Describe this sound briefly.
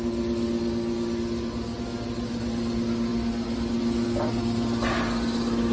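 Hydraulic power unit of a scrap metal baler running: the electric motor and hydraulic pump giving a steady hum with a whine.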